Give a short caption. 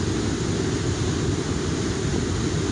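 A tall waterfall plunging into its plunge pool: a loud, steady rush of falling water, heaviest in the low end.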